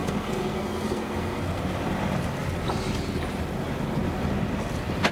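Audi saloon car driving slowly on a dirt lane, its engine running with a steady low hum under a wash of road and wind noise. There is one short click near the end.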